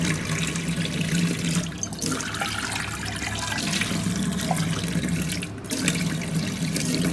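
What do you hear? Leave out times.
Kitchen tap running into a saucepan in a stainless steel sink, the water splashing in the pan as it is rinsed out.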